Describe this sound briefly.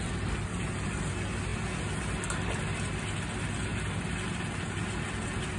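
Choi sum sizzling as it stir-fries in a pan: a steady frying hiss over a low hum.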